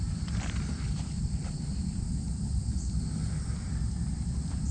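Steady, high-pitched insect chorus over a low rumble, with a few faint ticks.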